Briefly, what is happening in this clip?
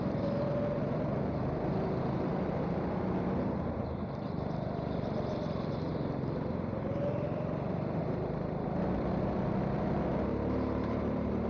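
Go-kart engine running hard, heard close up from the kart's own onboard camera, its pitch rising and falling again and again as the driver gets on and off the throttle through the corners.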